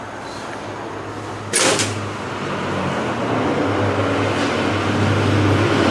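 A single loud bang about one and a half seconds in, with a short ring after it, then a low steady hum that slowly grows louder.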